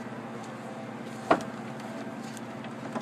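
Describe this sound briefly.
Black plastic upper intake manifold of a Ford Windstar V6 being worked down into place by hand, giving a handful of sharp knocks and clicks against the engine.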